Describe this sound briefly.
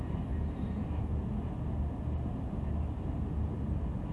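Steady low rumble of a train running, heard from inside the passenger car.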